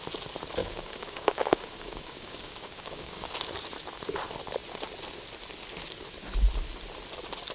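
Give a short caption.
Sounds of soil life recorded below ground: a steady hiss with scattered faint scratching and clicking.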